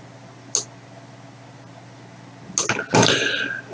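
Computer mouse clicking: a single click at the start, another under a second later, and a quick run of clicks near three seconds in. These are followed by a louder, brief noise of under a second.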